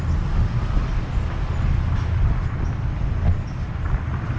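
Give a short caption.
Vehicle noise.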